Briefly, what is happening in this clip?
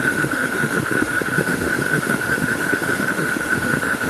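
Heavy rain, a dense steady noise.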